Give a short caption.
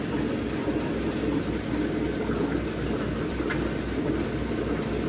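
Alcohol prep pad packaging machinery with a conveyor belt running: a steady mechanical hum with a fast, regular pulsing beat and a faint high ticking repeating at even intervals.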